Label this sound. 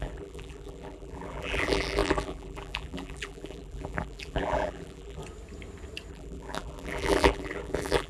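chewing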